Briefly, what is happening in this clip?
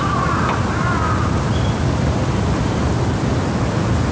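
Crows cawing.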